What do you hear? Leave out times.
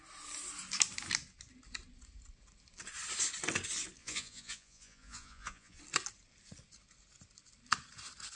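Rustling and crinkling of plastic and paper watch packaging being handled, in several short bursts, with a few light taps and knocks as the wrapped watch is lifted from its cardboard box and set down.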